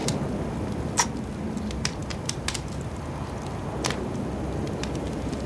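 Low, steady background rumble with scattered small clicks and ticks; the loudest click, about a second in, carries a brief squeak.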